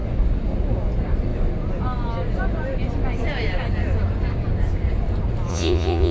from Yuyuan Garden Station to South Shaanxi Road Station, Binaural recording, Zoom H6+ Soundman OKM II
Huangpu, Shanghai, China